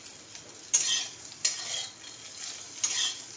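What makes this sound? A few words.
stir-frying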